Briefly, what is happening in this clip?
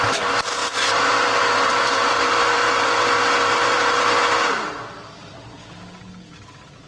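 Cordless drill boring out a plug weld that fills a bolt hole in a steel motorcycle frame, using progressively larger bits. It runs in a few short bursts.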